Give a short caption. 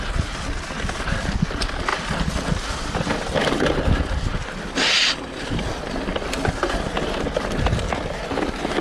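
Mountain bike rolling along a dirt forest trail.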